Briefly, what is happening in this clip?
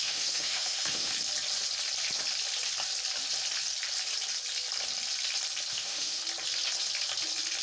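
Chicken pieces deep-frying in hot oil in a wok: a steady loud sizzle as the moisture cooks out.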